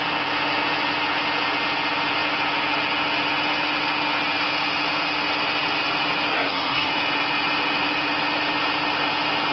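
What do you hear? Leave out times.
320 × 750 CNC lathe turning a metal part with coolant flooding the cut: the machine runs with a steady hum under a constant hiss from the cutting and the coolant spray.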